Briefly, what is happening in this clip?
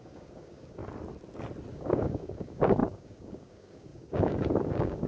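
Hooked tilapia thrashing and splashing at the water's surface in several short bursts.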